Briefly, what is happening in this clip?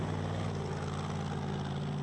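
Mud bog race truck engine held at high revs.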